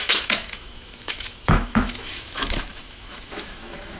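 Cardboard being tucked, crinkled and scraped against a steel wheel rim as paint masking: sharp rustles at the start, two loud knocks a little under two seconds in, then softer handling sounds.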